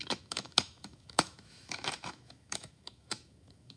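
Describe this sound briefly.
Plastic Snap Circuits parts clicking and rattling in scattered bursts as they are pressed and snapped onto a plastic base grid.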